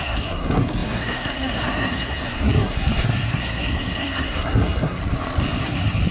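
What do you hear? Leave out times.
Mountain bike ridden fast over a dirt trail, heard from a chest-mounted action camera: wind buffeting the microphone with knocks and rattles from the bike over the bumps.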